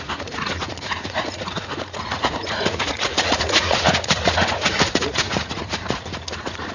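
Hoofbeats of a ridden PRE (Andalusian) stallion moving at speed on a sand arena, a quick run of knocks that grows loudest about halfway through as the horse passes close, then fades.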